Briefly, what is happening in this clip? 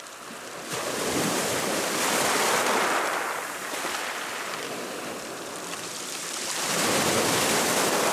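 Choppy sea washing up onto a shore.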